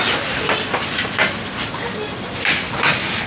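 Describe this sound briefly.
Sheets of plain white paper being folded and creased by hand: scattered crisp crackles and rustles, with brief pauses between them.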